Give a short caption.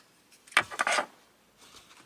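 Food packaging crinkling and tearing.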